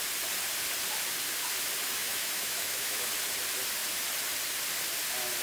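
A steady, even hiss of rushing noise, with a couple of faint short chirps about two seconds in and near the end.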